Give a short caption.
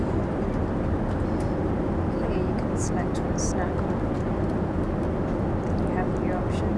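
Steady in-flight cabin noise of a Boeing 787 Dreamliner: an even, low rumble of engines and airflow, with scattered faint clicks.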